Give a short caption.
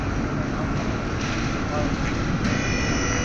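Steady background noise.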